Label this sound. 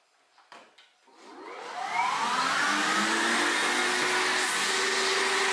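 vacuum cleaner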